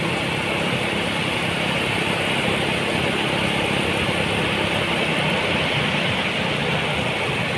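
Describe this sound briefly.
Ocean waves washing onto a beach.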